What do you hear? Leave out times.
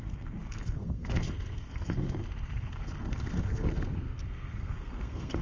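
Mountain bike ridden fast down a rocky dirt singletrack: wind rushing over the on-bike microphone, tyres rolling and crunching over dirt and stones, and frequent clicks and rattles from the bike as it hits rocks.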